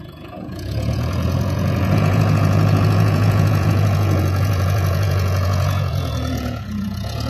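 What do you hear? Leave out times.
Tata TH86 backhoe loader's diesel engine running under work, revving up and settling back several times, with a few abrupt breaks in the sound.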